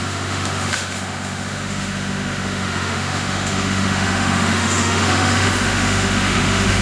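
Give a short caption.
John Deere 5403 utility tractor's three-cylinder diesel engine running steadily at work as the loader pushes woody debris, its loudness dipping and swelling several times as the load changes.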